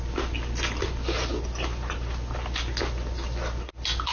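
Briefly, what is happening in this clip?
Close-miked ASMR eating: crunchy bites and chewing of raw food.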